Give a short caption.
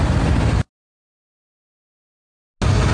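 Vespa scooter engine running with street traffic, cut into several short clips.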